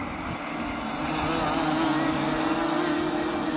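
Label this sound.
go-kart engine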